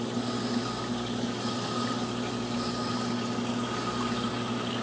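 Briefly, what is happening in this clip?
Aquarium pump humming steadily under the even rush and trickle of circulating water, with a faint regular pulsing in the background.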